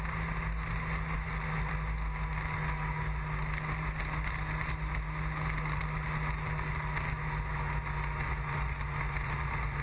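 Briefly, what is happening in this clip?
A vehicle engine at a steady cruise, with wind buffeting the microphone.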